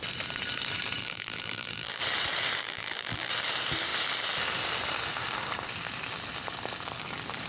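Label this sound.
frying food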